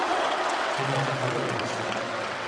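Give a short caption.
Basketball arena crowd noise during live play, with sneakers squeaking on the court and the ball bouncing.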